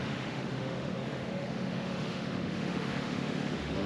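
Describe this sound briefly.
Wind buffeting the microphone in a steady, rumbling rush.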